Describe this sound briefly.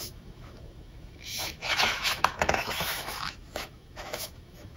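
Pages of a large photobook being turned and smoothed by hand.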